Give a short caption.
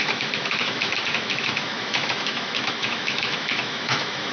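Typing on a computer keyboard: a quick run of key clicks entering an address.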